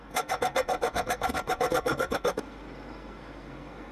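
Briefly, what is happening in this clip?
Hand file rasping fast across a square aluminium tube held in a clamp.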